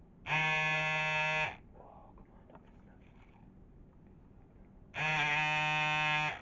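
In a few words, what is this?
horn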